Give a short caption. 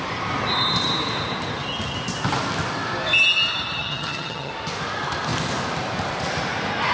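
Volleyball game in a large hall.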